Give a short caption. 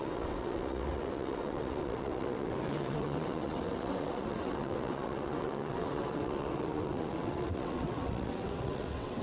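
ScotRail Class 334 electric multiple unit standing at an underground platform with a steady hum from its equipment.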